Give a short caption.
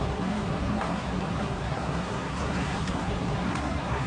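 Diesel engine of heavy earthmoving machinery running steadily, with a few faint clicks.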